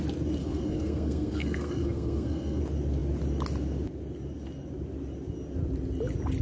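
A motor running with a steady low hum under a noisy wash of sound, dropping lower about three and a half seconds in, with a few faint clicks.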